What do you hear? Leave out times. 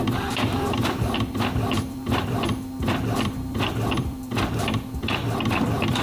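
Epson ink-tank all-in-one inkjet printer making a copy: its motors run with a steady hum under rapid, irregular clicking as the print head moves and the page feeds out.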